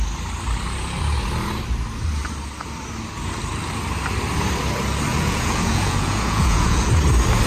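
Diesel tractor engines running as the tractors drive along. The engine sound grows louder about six and a half seconds in.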